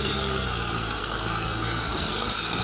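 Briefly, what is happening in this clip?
Kubota M6040SU tractor's diesel engine running under load as the tractor pushes mud with its front blade through a flooded paddy.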